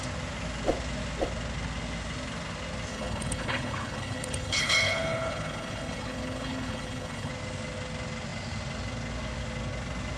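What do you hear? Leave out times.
Sumitomo SH210 long-reach excavator's diesel engine running steadily under load while it loads a dump truck, with a few sharp knocks as the bucket works.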